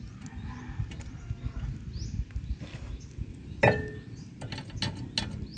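Metal hand tool clinking and tapping against the steel steering knuckle and suspension arm of a multicab's front suspension. It is quieter at first, then about three and a half seconds in comes a loud clink, followed by a quick run of sharp clinks.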